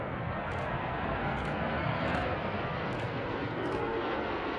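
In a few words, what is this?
jet airliner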